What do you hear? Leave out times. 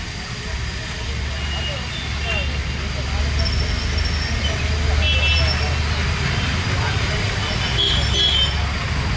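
Outdoor background: indistinct voices over a low, steady engine-like hum, with short high chirps now and then and a few brief knocks.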